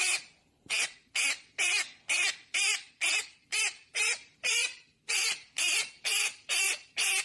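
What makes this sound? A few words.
conure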